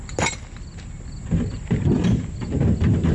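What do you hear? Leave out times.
A vehicle engine running steadily.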